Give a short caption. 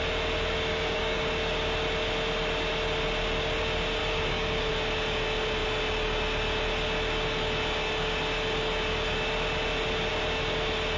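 450-size RC helicopter's motor and rotor whining steadily at a near-constant pitch, recorded from a camera strapped to the helicopter itself, so it is very loud and distorted.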